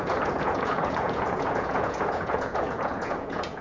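Lecture-hall audience applauding in a dense patter of many hands, dying away at the end.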